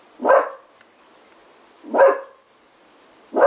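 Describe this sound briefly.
Young Labrador x Staffordshire bull terrier puppy barking: first a quick run of four barks.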